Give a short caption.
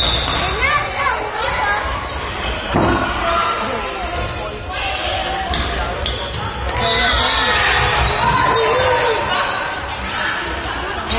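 A handball bouncing on the wooden sports-hall floor as it is dribbled and passed, with players' footsteps and voices in the hall.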